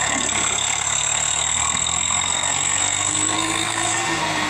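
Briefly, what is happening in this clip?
Diesel tractor engine running, pulling a trolley loaded with sand, its note rising and falling a little with the throttle.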